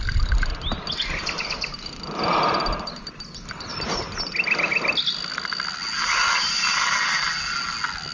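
Outdoor wildlife ambience: a steady high insect drone with scattered bird chirps, including a quick run of about six notes around the middle, and two brief swells of noise, around two and a half and six and a half seconds in.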